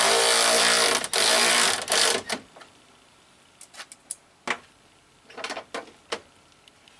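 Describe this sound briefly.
A cordless power tool drives in the bolts across the top of a Ford Maverick grille.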